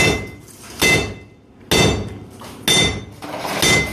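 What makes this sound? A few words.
hammer on anvil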